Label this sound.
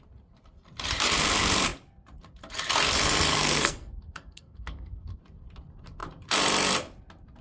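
impact driver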